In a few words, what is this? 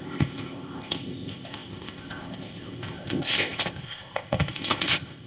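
ruler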